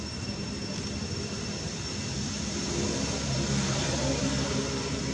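An engine running steadily, growing louder about three seconds in, over a steady thin high-pitched tone.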